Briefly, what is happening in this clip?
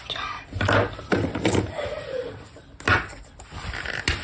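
Handling noises on a wooden tabletop: about five sharp taps and clicks from markers and hands, with light rustling between them.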